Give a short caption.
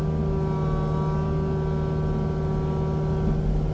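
Engine of a land-clearing machine running steadily under load, with higher tones that come and go.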